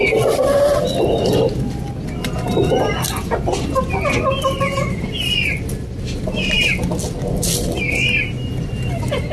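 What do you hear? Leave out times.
Domestic hens clucking and giving short, high calls while feeding.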